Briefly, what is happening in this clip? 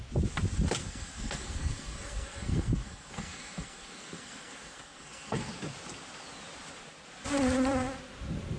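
Honeybees buzzing around an opened hive, with several knocks and scrapes of the hive's wooden boxes and frames being handled.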